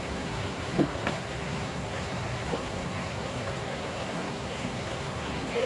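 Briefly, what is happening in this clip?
Banana fritters sizzling steadily in hot oil in a wok.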